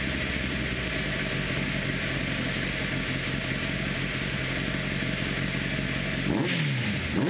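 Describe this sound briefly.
Honda X-4's 1284 cc inline-four, fitted with FCR 41 mm carburettors and an Earls Gear Wyvern exhaust, running steadily.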